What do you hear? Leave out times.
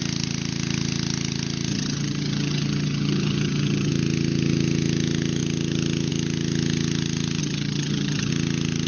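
Small petrol engine of a portable water pump running steadily.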